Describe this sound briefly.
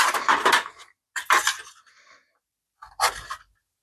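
Hand pick and scraper working caked grime off a sheet-metal heat shield: clusters of short, quick scraping strokes with brief pauses between them.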